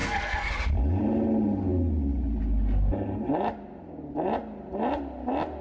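Maserati GranTurismo MC's naturally aspirated V8 exhaust in an underground parking garage. It surges once and slowly falls back, then is blipped five times in quick succession, each a sharp rise in revs that drops straight back toward idle.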